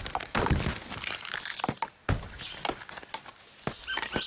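Irregular sharp clicks and knocks, several a second, of stones and hard palm nuts being handled and struck against a stone anvil by bearded capuchin monkeys, with a brief scraping rustle after about a second.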